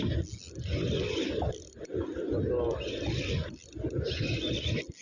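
Kenko SW2000 fishing reel being cranked to reel in a hooked fish, a rough mechanical whirring in uneven pulses, with clothing brushing over the microphone.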